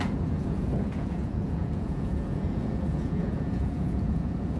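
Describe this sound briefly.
CTA 2600-series rapid transit car running along the track, heard from inside the car: a steady low rumble of wheels and traction motors that does not let up, with faint scattered clicks and rattles.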